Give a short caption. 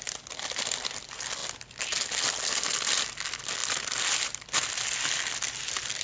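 Clear plastic bags and wrapping of a diamond painting kit crinkling and crackling continuously as they are gathered up and pushed into their sleeve.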